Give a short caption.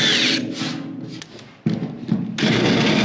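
Power drill with a step bit boring through the aluminium bottom of a fuel tank, opening out corrosion pinholes for welding. Two runs.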